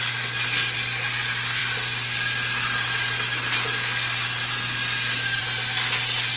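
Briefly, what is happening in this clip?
Small battery-powered toy train motors and gearboxes whirring steadily as motorized Thomas & Friends trains run on plastic track, with occasional sharp clicks.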